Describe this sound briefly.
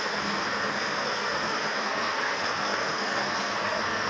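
Textile mill machinery of a powerloom shed running: a steady, dense mechanical clatter with no pauses.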